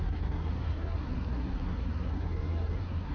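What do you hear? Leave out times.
Electric-hauled regional passenger train approaching on the tracks.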